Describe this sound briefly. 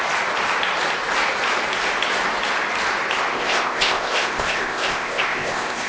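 Concert audience applauding, a dense and steady ovation.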